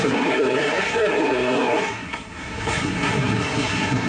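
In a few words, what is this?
train horn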